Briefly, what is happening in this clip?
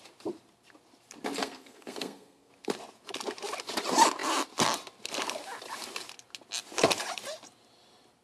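Utility knife cutting packing tape on a cardboard shipping box while the box is handled. Irregular bursts of cardboard scraping and rustling with sharp knocks, broken by short pauses.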